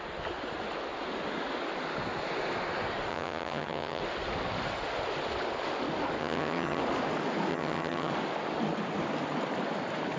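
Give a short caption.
Rushing whitewater of a small river rapid splashing around an open canoe.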